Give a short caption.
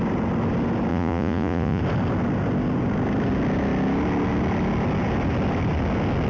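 Dirt bike engine running under way, heard from on board the moving bike, buried in loud wind rush on the microphone. The sound is continuous and distorted, with the engine note drifting up and down.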